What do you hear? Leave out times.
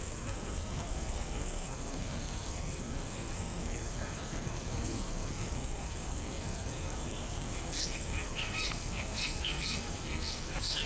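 Steady high-pitched insect drone.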